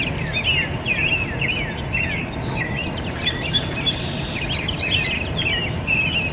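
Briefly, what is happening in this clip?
Several forest songbirds singing and calling at once.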